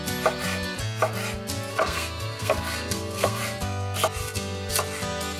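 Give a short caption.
Chef's knife chopping bell peppers on a wooden cutting board.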